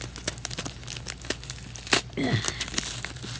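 Aluminium foil wrapper being unwrapped by hand from a burger: a run of irregular crinkling and tearing crackles.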